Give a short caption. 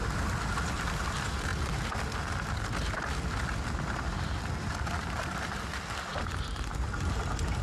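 Canyon Strive mountain bike riding down a rocky trail: steady tyre and wind noise with a low rumble, broken by several sharp clanks and knocks as the bike hits rocks.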